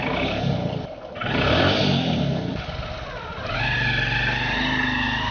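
Motorcycle engine revving in two surges, then holding a steady high whine over a low hum for about two seconds.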